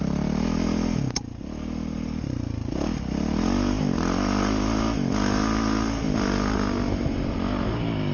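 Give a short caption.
Yamaha YZ450F four-stroke single-cylinder dirt bike engine ridden hard, its pitch climbing and dropping again and again with throttle and gear changes, with a couple of brief let-offs. Heard from a helmet-mounted camera, with the bike's rattle mixed in.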